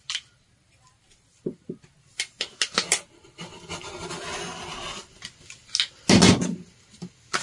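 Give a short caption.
Rotary cutter run along a ruler, trimming through the layers of a quilted quilt to cut a scalloped border, heard as soft scraping strokes among clicks and rustles of the ruler, paper template and fabric on a cutting mat.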